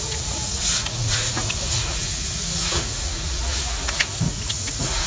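Hands scrubbing a grease-coated wheel-hub part over a pan of solvent: wet rubbing and scrubbing with many short scuffs, over a steady low hum.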